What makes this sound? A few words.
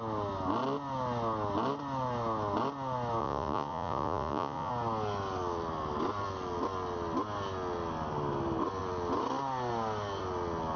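dirt bike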